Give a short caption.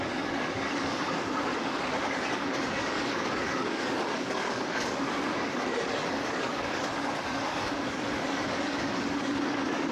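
BNSF double-stack intermodal freight train's well cars rolling past: a steady noise of steel wheels on rail with a running clickety-clack of the trucks.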